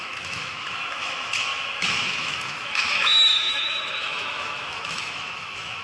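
Echoing gymnasium with indistinct chatter from players and onlookers; a volleyball thuds on the floor about two seconds in. Just after the midpoint a referee's whistle gives one steady blast of about a second, the loudest sound here.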